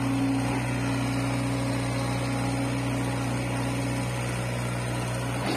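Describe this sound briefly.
Crawler excavator's diesel engine running steadily as the machine digs.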